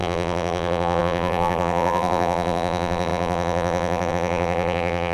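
PUMA 10 hp three-cylinder belt-driven air compressor running steadily. The pump pulses in a fast, even rhythm over the steady hum of its 3-phase induction motor as it pumps up the tank toward its automatic cut-out.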